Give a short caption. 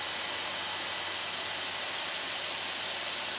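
Diesel air heater running with its fan driven flat out, at about 5,700 rpm: a loud, steady blower roar with a thin, steady high whine.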